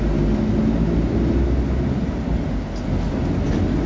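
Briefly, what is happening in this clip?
VolksBus 17.230 OD city bus's Euro V diesel engine running at standstill, a steady low rumble.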